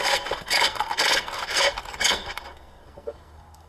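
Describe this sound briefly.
A pole lathe hollowing a jacaranda bowl with a heavy hook tool forged from a car spring.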